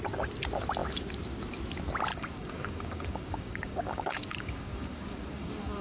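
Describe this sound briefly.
A catfish thrashing in a shallow muddy puddle makes scattered small splashes and slaps on the water.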